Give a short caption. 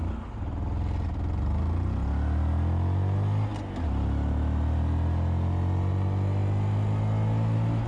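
2020 Honda Monkey's small 125 cc single-cylinder engine pulling away and accelerating.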